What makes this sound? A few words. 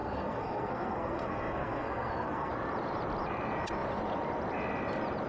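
jet airliner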